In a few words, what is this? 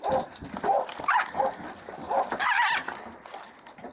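dog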